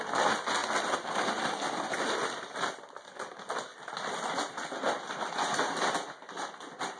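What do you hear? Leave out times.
Empty plastic dog food bag crinkling and rustling without a break as a puppy pushes into it and tugs at it.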